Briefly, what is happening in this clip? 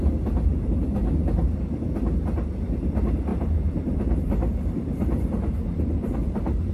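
Seoul metropolitan subway Line 4 / Suin-Bundang Line electric commuter trains passing on an elevated track: a steady rumble of steel wheels with rail clatter.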